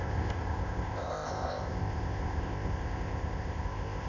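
Boat engine running steadily with a deep low drone, and a brief faint tone about a second in.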